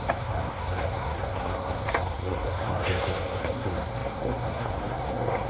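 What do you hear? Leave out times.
Insects chirring in a steady, high, continuous trill, with a low hum underneath and a few faint clicks.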